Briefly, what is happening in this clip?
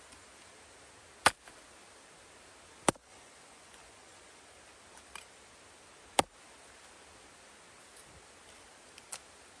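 Axe chopping and splitting wood into firewood.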